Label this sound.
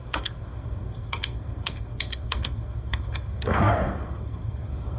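computer mouse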